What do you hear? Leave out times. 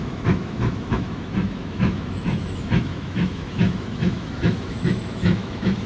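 GWR Modified Hall class two-cylinder 4-6-0 steam locomotive 6990 Witherslack Hall pulling away from a station.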